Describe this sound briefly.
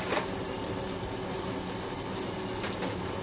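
Lesu PC360 RC hydraulic excavator running.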